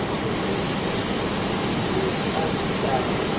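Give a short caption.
Steady airliner flight-deck noise in flight: an even rush of airflow and air-conditioning over the engines' hum, unchanging throughout.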